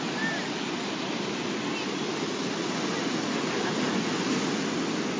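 Ocean surf breaking and washing on the shore, a steady rushing noise.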